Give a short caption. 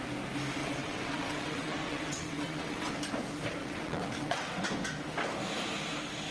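Fish-processing conveyor machinery running: a steady mechanical din with a low hum, plus scattered clicks and clanks from the line.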